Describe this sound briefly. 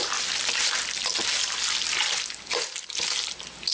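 Thick kimchi sauce of chili flakes, rice paste and vegetables, just thinned with water, being stirred with a spoon in a stainless steel bowl: a run of wet, squishy strokes.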